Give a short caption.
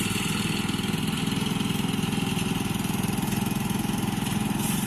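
WOLF Garten Expert Scooter Pro riding mower's 382cc engine running steadily as the mower drives over the lawn mowing.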